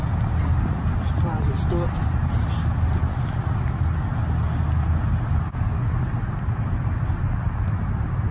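Steady low outdoor rumble, with faint distant voices about one and a half seconds in.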